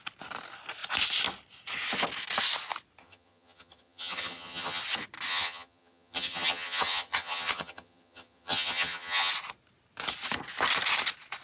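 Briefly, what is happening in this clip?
Sheets of printed paper and postcard stock being picked up, shuffled and leafed through one by one.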